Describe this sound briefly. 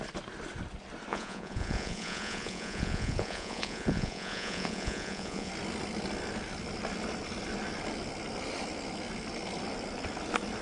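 A 2020 Specialized Fuse 27.5+ mountain bike ridden along a dirt singletrack trail: steady tyre and drivetrain rolling noise with chain rattle, broken by a few louder low thumps over bumps.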